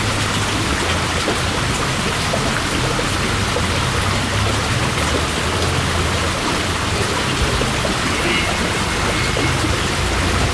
Bogotá, Colombia - Colegio campestre Jaime Garzón
At a rural school farm in the company of a few sheep and a tiny brook.
For better audio quality and other soundfield recordings visit
José Manuel Páez M.